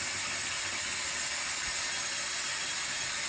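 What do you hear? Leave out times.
Water running from a laundry mixer tap into a stainless steel sink while hands are scrubbed with washing powder and rinsed under the stream.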